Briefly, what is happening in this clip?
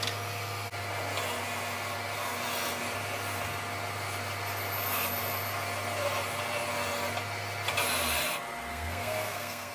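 Bench grinder's electric motor spinning up with a rising hum.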